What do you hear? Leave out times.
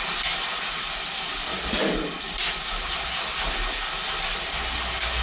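A hand rubbing and smoothing the transfer paper of a vinyl decal onto a car fender.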